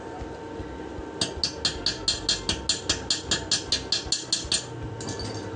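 Steel door hinge being struck with a metal tool: a fast, even run of about seventeen sharp metallic knocks, roughly five a second, starting about a second in, followed by a few lighter taps.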